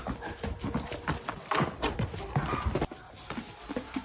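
Ostriches stepping and stamping on bare packed dirt while dancing: faint, irregular soft thuds, one louder a little before the middle.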